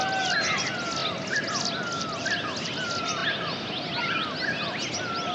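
Dense chorus of many birds calling over one another, short swooping notes repeating over and over above a steady background hiss.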